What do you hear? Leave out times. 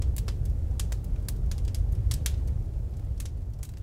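Rustling, crinkling and light clicking of papers and small objects being handled, over a steady low rumble.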